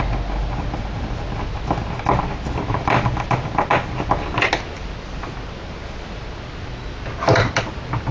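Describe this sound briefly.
Irregular sharp clicks and taps of a screwdriver and screws against the metal and plastic back of an all-in-one computer as screws are taken out, in two clusters.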